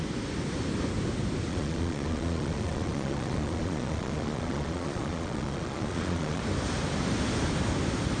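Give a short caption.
Pacific Ocean surf breaking and washing up a sand and pebble beach, a steady rush of waves.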